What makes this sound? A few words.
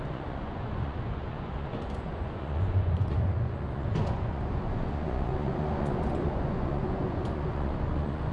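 background noise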